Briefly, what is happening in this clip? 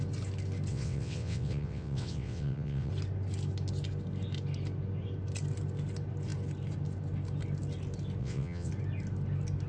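Foil wrappers of Kiri cream cheese portions being peeled open, crinkling and clicking in short irregular bursts as the cheese is dropped into a plastic blender jar. A steady low hum runs underneath.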